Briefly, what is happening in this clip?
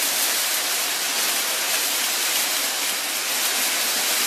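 Several O-gauge Lionel and Williams model trains running together on three-rail tinplate tubular track: a steady, even rushing noise of wheels and motors on the metal rails.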